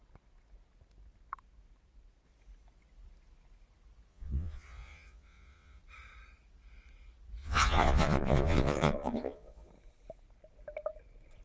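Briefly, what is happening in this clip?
Underwater sound of scuba divers breathing through their regulators in a pool.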